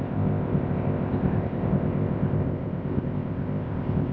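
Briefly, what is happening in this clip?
Airbus A321's twin jet engines running at high power on reverse thrust during the landing rollout.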